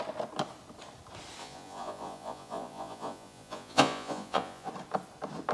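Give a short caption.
Irregular metallic clicking and rattling of a hand tool driving bolts into a motorcycle's fairing.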